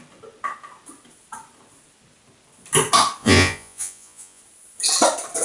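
Wire strippers cutting and pulling insulation off electrical wire ends: short scraping bursts about two and a half seconds in and again near the end.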